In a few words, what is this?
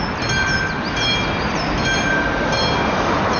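crossing bell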